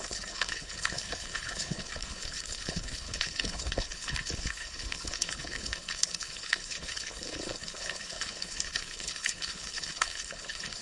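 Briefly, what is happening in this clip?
Underwater coral-reef ambience: a steady crackling hiss of countless tiny clicks, the sound of snapping shrimp on a tropical reef.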